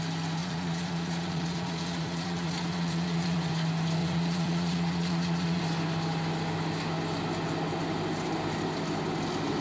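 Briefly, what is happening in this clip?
New Holland FX40 self-propelled forage harvester running under load as it picks up and chops a grass swath: a steady deep engine drone over the rush of the crop through the machine.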